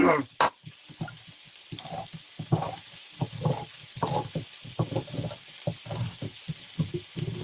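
Handheld can opener being turned around a tin can: a sharp click about half a second in, then a run of short grinding crunches, about two a second, as the cutting wheel works round the rim.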